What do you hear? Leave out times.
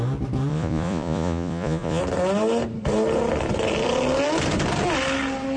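Mazda 13B rotary engine of an RX2 drag car at full throttle, heard from inside the cockpit, its pitch climbing and dropping back several times as the air-shifted gearbox changes gear.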